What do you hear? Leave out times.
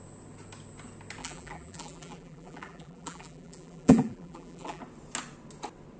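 Scattered light clicks and taps from kitchen handling, a wooden spoon in a saucepan and a small plastic soap pouch being squeezed and poured.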